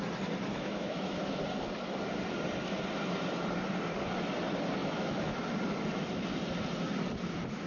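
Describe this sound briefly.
Passenger coaches of a steam-hauled train rolling past close by: a steady rumble and rattle of wheels on the rails.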